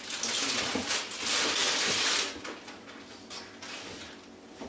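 Rustling and crinkling of plastic grocery packaging being handled, strongest for about two seconds near the start, with a couple of soft knocks.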